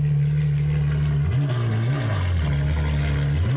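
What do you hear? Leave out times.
Supercar engine and exhaust running close by at low revs, loud.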